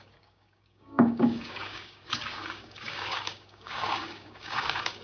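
Hands kneading chopped lamb and onions with added water in a bowl: a wet squelch repeating a little more than once a second, starting about a second in.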